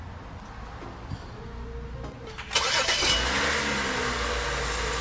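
BMW X5 E70 engine being started: a short burst of cranking about two and a half seconds in catches into a steady idle, after a few light clicks.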